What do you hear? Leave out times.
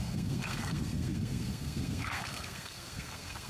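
Bare hands groping and splashing in shallow muddy water.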